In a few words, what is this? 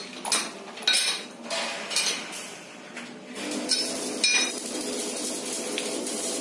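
lathe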